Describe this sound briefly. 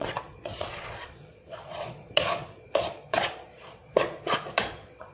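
A steel spoon scraping and stirring through damp rice flour in a bowl, about a dozen short scraping strokes at an uneven pace, as hot water and coconut milk are worked into the flour for dough.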